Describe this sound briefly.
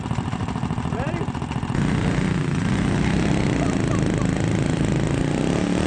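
Small single-cylinder off-road go-kart engines running hard against each other in a tug of war on a tow strap, rear tires spinning in sand.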